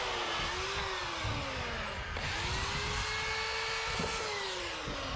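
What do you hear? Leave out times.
Corded electric chainsaw cutting lengthwise into a thick wooden beam. Its motor pitch repeatedly dips and climbs back as the chain bogs down in the cut and frees up again.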